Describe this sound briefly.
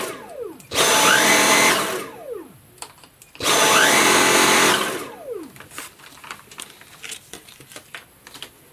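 Dyson V7 Motorhead cordless stick vacuum switched on and off in repeated short runs. Each run is a high whine that rises in pitch as the motor spins up, holds steady, and falls away as it winds down. A few brief blips come first.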